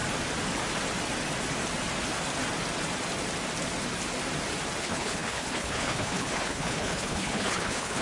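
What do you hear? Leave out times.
Steady rain falling, a dense even hiss.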